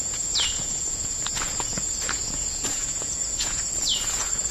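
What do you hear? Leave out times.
Forest ambience: a steady high-pitched insect drone.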